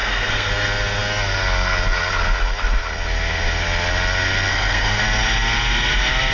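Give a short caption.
Rotax Max 125cc single-cylinder two-stroke kart engine at speed.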